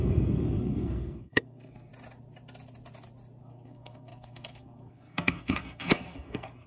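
A low rumbling noise that stops about one and a half seconds in. Then a small kitchen knife peeling a persimmon and cutting into an apple over a plastic cutting board: quiet scraping and small clicks over a faint steady hum, with a few sharper knife strokes around five and a half seconds in.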